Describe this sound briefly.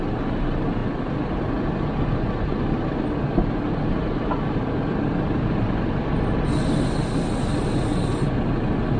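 Jeep Wrangler JL driving slowly over a rough dirt trail: steady engine, drivetrain and tyre noise.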